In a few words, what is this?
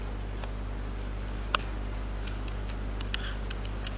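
clicks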